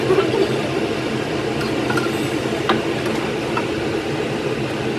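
A metal spatula clinks lightly against a pan and plate a few times, the clearest about three seconds in, as stir-fried food is scooped onto the plate. Under it runs a steady mechanical hum.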